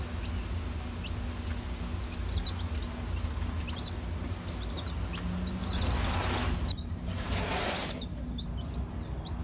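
Three-day-old baby chicks peeping: many short, high cheeps that come in quick runs, over a low steady hum. A rushing, rustling noise rises about six seconds in and dies away about two seconds later.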